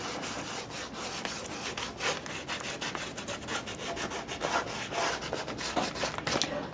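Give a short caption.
Ink blending tool scrubbing Broken China Distress Oxide ink onto paper pages.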